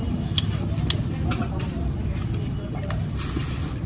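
Low background murmur of voices with a few light clicks and taps from eating by hand off a steel thali plate.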